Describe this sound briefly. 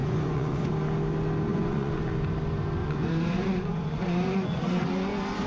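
Legend race car's four-cylinder Yamaha motorcycle engine, heard from inside the cockpit.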